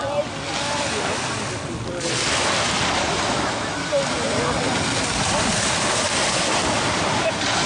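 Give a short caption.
Small, calm sea waves washing onto a sandy shore.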